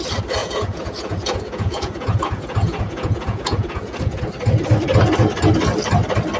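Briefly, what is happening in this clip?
Ursus tractor's diesel engine idling with a steady rapid chugging, while metal hitch parts clank as a hay tedder is set up on the linkage.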